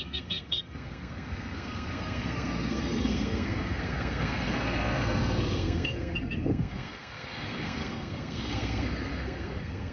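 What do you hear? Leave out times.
A line of tractors and cars passing on a wet road: engines running.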